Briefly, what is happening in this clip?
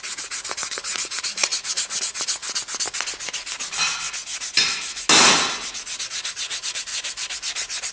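Abrasive paper being rubbed by hand over the face of a forged EN9 steel hammer head in quick, repeated strokes.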